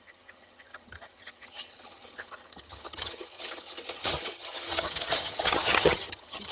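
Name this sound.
rustling grass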